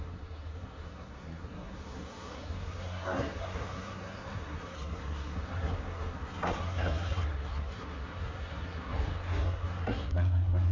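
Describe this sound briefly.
KiHa 147 diesel railcar passing beneath.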